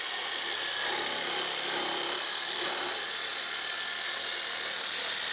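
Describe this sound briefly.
Handheld corded power saw running steadily with a loud, rough buzz as it cuts along the edge of a car windshield.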